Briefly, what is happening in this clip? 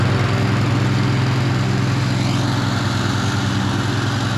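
Husqvarna ride-on mower's engine running at a steady speed, a low even hum that holds throughout.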